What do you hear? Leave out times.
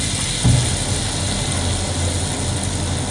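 A tablespoon of butter melting and sizzling gently in a hot nonstick frying pan, a steady hiss over a low hum.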